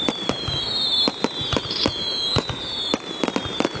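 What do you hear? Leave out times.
Fireworks finale.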